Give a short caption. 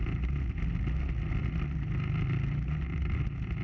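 KTM 990 Adventure R's V-twin engine running while the bike is ridden, its pitch rising and falling gently with the throttle.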